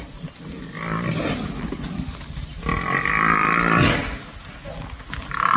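African buffalo bellowing in distress while lions attack it: three long calls, the last and loudest one near the end.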